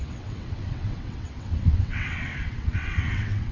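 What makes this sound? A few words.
crow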